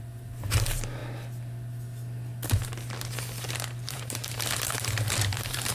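Plastic model-kit sprues being handled, with two light knocks as a sprue is set down on the cutting mat. From about two and a half seconds in, a clear plastic bag crinkles.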